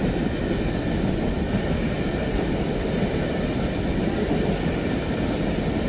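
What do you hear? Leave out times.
Freight train of empty furnace-oil tank wagons rolling past, a steady loud rumble of wagon wheels on the rails.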